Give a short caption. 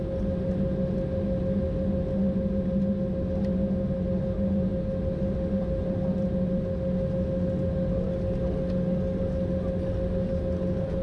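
Cabin noise of an Embraer 190 taxiing on its GE CF34 turbofan engines: a steady drone with a constant mid-pitched whine over a low rumble.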